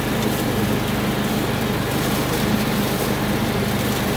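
An engine running steadily at an even speed, a low constant drone with a fine regular pulse.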